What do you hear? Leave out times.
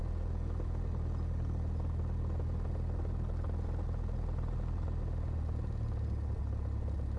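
Small single-engine propeller plane's piston engine running, heard from inside the cockpit while taxiing.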